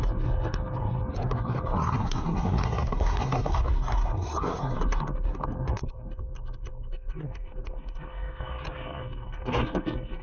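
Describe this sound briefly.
Loud road and engine rumble inside a moving car, recorded by a dashcam.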